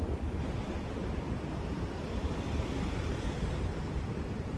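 Street traffic noise: a steady low rumble from passing cars and vans, with a hiss that swells slightly about halfway through.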